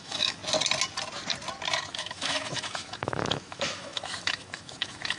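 Puppy lapping and slurping a raw egg mixture from a metal bowl: irregular wet clicks and smacks, with one sharper knock a little past halfway.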